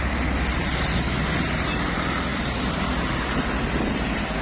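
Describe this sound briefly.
Road traffic passing close by: heavy trucks and motorbikes running past with engine and tyre noise, a steady level throughout.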